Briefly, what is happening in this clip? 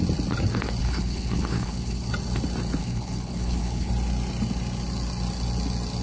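Steady low electrical hum.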